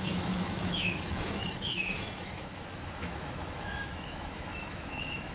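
Street tram running along the rails: a steady low rumble of the wheels and running gear, with a thin high-pitched wheel squeal over it. The squeal holds for nearly three seconds, then the sound drops a little and leaves only short scattered squeaks.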